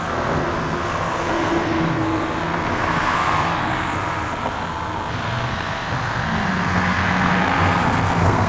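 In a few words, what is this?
traffic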